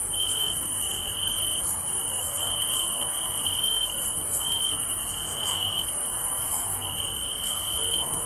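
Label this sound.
cricket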